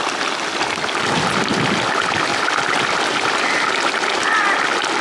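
Chicken curry bubbling in a large aluminium kadai: a steady hiss of simmering broth with many small pops and crackles, and a couple of faint short calls in the background.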